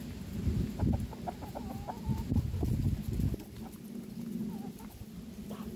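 Free-range chickens clucking softly while foraging, short scattered calls with one brief gliding call. A loud low rumble runs under them and stops about three seconds in.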